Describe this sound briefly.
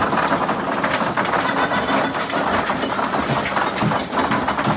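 Hundreds of ping-pong balls spilling out of an overhead office cabinet and bouncing on the desk and floor.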